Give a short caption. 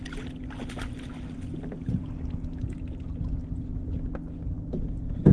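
Scattered taps and knocks of handling on a kayak.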